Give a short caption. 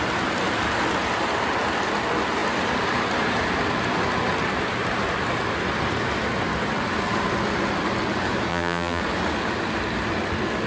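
Several model trains running on their track: a steady, noisy whir of wheels and motors with a faint hum, swelling slightly now and then.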